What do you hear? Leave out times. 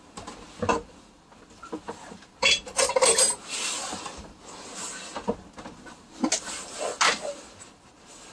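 Clinks and knocks of kitchenware being handled.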